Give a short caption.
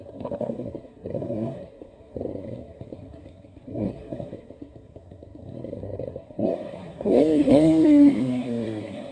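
Dirt bike engine revving hard in repeated bursts, the pitch climbing and dropping as the rider fights up a steep, loose forest hillclimb.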